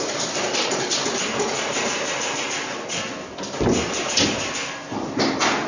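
A wooden cabinet being searched by hand: rustling and clattering with many small knocks, and a heavier thud about four seconds in. The sound cuts off suddenly near the end.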